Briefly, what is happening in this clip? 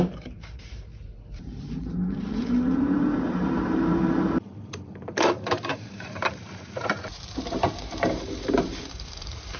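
Tongs clinking and scraping against a COSORI air fryer's nonstick basket as chicken pieces and onions are stirred, in a few separate bursts of clatter.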